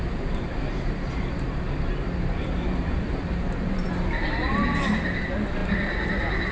walking in the Station, Binaural recordings, Zoom H4n + Soundman OKM II
Zhongshan District, Taipei City, Taiwan, 6 February